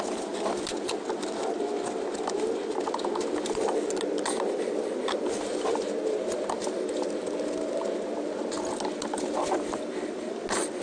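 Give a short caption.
Scrapes and clicks of the BSA Fury's alloy cylinder barrel block being handled and worked down over the pistons and studs onto the crankcase.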